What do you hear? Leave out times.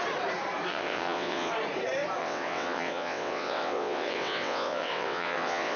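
Crowd chatter: many people talking at once, overlapping voices that run on at a steady level in a large indoor hall.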